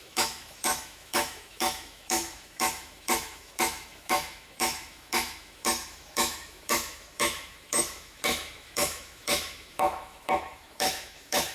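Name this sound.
hammer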